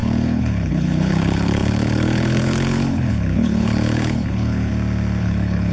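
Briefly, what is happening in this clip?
Honda Transalp XL750's parallel-twin engine running under changing throttle, its pitch climbing and dropping again and again as the rider accelerates, shifts and backs off.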